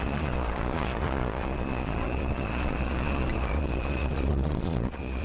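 Adventure motorcycle riding along a gravel road, heard from a helmet camera: steady engine rumble under heavy wind rush on the microphone, with a steady high-pitched whine running through it.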